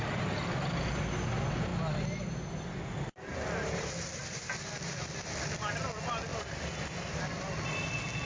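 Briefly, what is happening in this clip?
Busy roadside traffic with people talking.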